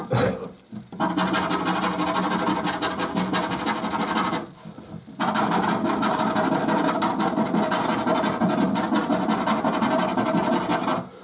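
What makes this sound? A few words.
scratchcard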